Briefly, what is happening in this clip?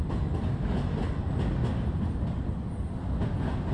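CSX double-stack intermodal freight train rolling past: a steady rumble of container cars with the wheels clicking over the rail joints.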